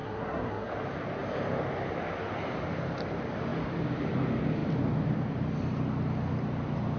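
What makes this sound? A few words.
engine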